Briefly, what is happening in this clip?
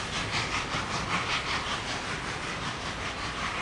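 Loaded coal hopper cars rolling past, their wheels clicking over rail joints. Behind them, the exhaust and steam of N&W 1218, a 2-6-6-4 articulated steam locomotive working hard at the head of the train, fades steadily into the distance.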